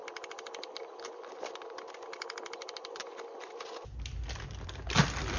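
A kitchen knife slicing a banana on a wooden cutting board: a fast, even run of small taps. About four seconds in it gives way to a louder, noisier sound with one sharp knock.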